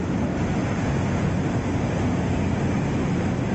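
Sugar-mill processing machinery running: a loud, steady low rumble and hum that does not change.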